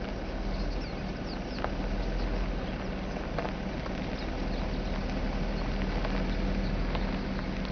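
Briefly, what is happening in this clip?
Steady low hum of an idling vehicle engine.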